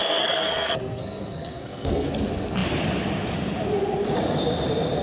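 Indoor futsal game in a large, echoing sports hall: indistinct voices of players and onlookers with occasional thuds of the ball. The sound changes abruptly about half a second in and again about one and a half seconds in, as the footage is cut.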